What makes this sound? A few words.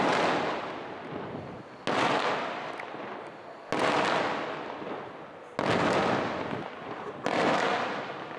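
fireworks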